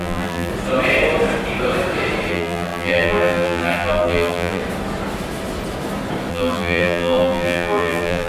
Rajiv Chowk, Connaught Place, New Delhi, India - (-33) Rajiv Chowk Metro Station
Rajiv Chowk Metro Station; platform announcements
sound posted by Katarzyna Trzeciak
6 February 2016